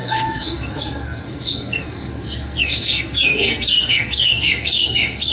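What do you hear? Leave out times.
Small birds chirping.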